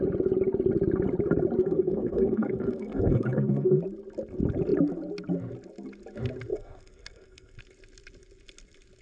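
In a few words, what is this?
water splashing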